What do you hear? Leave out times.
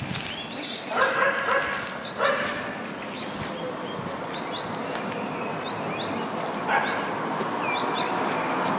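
A dog barking repeatedly, in bouts of short barks.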